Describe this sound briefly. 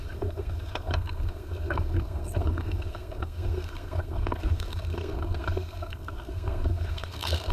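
A small sailing dinghy underway: water splashing and lapping against the hull, over a constant low wind rumble on the microphone.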